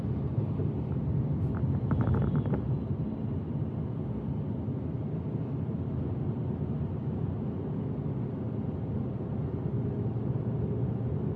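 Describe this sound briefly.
Steady low rumble of a car driving through city streets: engine and tyre noise.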